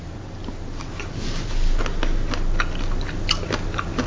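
A person chewing a mouthful of rice topped with crunchy chili crisp, giving many small irregular crunches. It is a lot of crunch.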